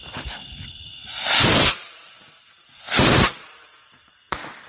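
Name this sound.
bottle rocket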